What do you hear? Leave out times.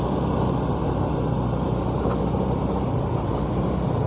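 Motorcycle riding at low speed, heard from the rider's seat: a steady engine hum under constant wind and road noise.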